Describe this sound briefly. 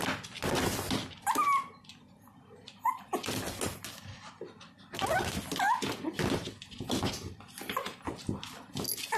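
Two Maltese puppies play-fighting, with repeated scuffling on the floor and a few short high whimpers.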